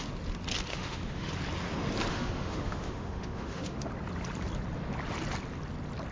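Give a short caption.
Wind buffeting the microphone on a riverbank, over the rush of the river.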